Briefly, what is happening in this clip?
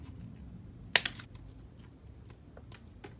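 Clear plastic film being peeled and torn off a freshly cast resin vase, crinkling, with scattered sharp clicks.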